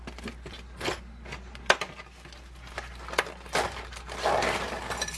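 Plastic packaging being handled: scattered clicks and crackles as cling film comes off a plastic salad container and the container is opened. About four seconds in comes a longer crinkle of a plastic-wrapped item.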